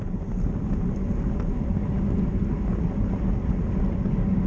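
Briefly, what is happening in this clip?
Wind rushing over a bike-mounted action camera's microphone at race speed, a steady low rumble with road and tyre noise.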